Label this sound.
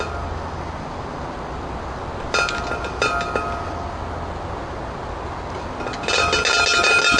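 bird feeder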